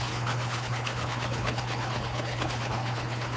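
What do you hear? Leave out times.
Hands scrubbing shampoo lather through long wet hair, a soft wet squishing and rubbing with small irregular clicks, over a steady low hum.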